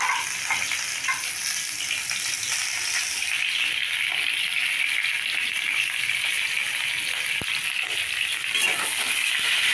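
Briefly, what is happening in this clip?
Peeled whole potatoes frying in hot oil in a pan.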